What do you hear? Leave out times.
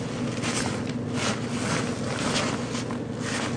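Ripstop nylon backpack fabric rustling and swishing as it is handled and turned over, in a series of irregular brushes.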